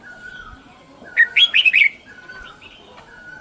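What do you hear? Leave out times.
Red-whiskered bulbul calling.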